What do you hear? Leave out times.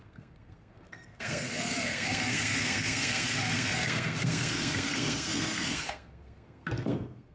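A Milwaukee cordless drill bores a hole through a wooden lever arm. After a couple of light knocks.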